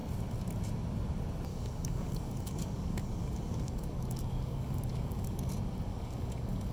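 Sulcata tortoise walking on a concrete sidewalk, its clawed feet scraping and tapping the concrete in irregular clicks, over a steady low hum.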